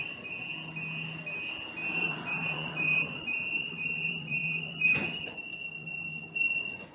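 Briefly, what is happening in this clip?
Siemens S200 light-rail car's door-closing warning: a rapid beep alternating between two high pitches as the door closes.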